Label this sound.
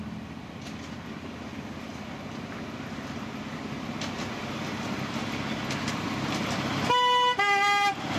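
miniature train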